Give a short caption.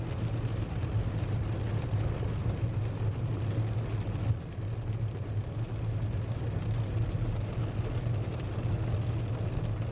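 Heavy rain pelting a moving car's windshield and roof, heard from inside the cabin over a steady low rumble of the car on the wet road.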